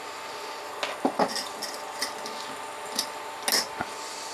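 Kitchen handling noise: a handful of separate clinks and knocks from a glass clamp-lid jar and utensils against the counter and saucepan, the loudest about three-quarters of the way through, over a faint steady hum.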